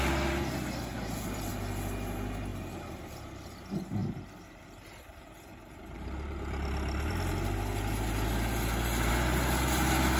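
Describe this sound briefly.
Massey Ferguson 385 tractor's diesel engine working under load, revving up and easing off in three waves as it ploughs through water, with splashing and churning around the wheels. A few short knocks come in the quieter stretches.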